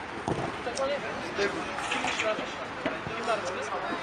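A football kicked hard once, a single sharp thud about half a second in, with players' voices calling in the background.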